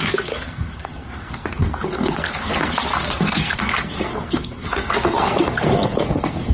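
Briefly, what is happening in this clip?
Bath water sloshing and trickling in small, irregular splashes as a chimpanzee moves about in the tub.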